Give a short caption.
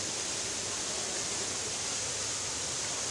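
Waterfall crashing into its rocky plunge pool close by: a steady, unbroken rush of falling water.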